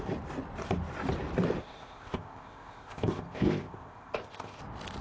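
Hard plastic tool case of a brake-bleeding vacuum pump kit being handled: irregular clicks and knocks of the lid and case, with rustling of the plastic-wrapped contents, busiest near the end.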